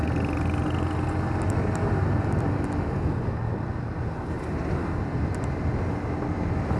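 A Yamaha Vixion R 155 VVA's single-cylinder engine running steadily at cruising speed in fifth gear, about 60 km/h, over a steady rush of wind and road noise.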